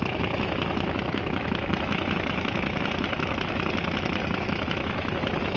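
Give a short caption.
A river passenger launch's engine running steadily under way, a continuous engine drone with no breaks, as the propeller churns the water alongside.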